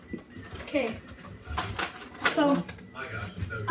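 A few short, indistinct vocal sounds over low room noise, with a small click at the very start.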